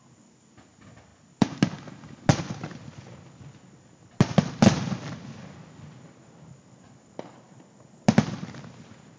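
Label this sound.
fireworks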